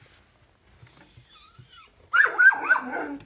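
Dog whining in a thin high pitch, then a quick run of loud, sharp barks in the second half, excited at someone arriving outside.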